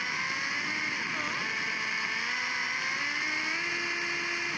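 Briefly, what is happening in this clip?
Electric motor and drivetrain of a Sakura D4 RC drift car whining, heard from onboard. The pitch rises and falls with the throttle over a steady hiss.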